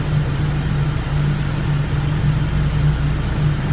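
Steady low hum of a car, heard from inside the cabin.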